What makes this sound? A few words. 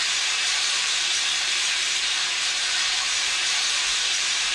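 static hiss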